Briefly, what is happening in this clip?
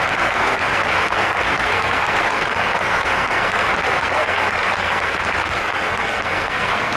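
Large theatre audience applauding steadily.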